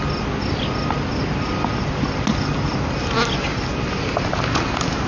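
A horse licking and mouthing a salt block, with scattered soft clicks from its lips and teeth and one sharp click about halfway through. Behind it, a steady high-pitched insect chirping.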